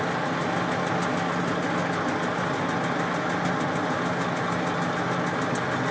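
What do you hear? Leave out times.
Diesel engine of a Volvo A30C articulated dump truck idling steadily, heard from inside its cab.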